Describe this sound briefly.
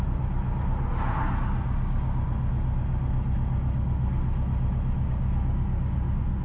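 Car driving along a paved road: a steady low rumble of engine and tyre noise, with four brief whooshes swelling over it and spread through the stretch.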